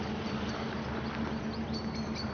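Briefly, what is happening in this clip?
Outdoor ambience by a canal.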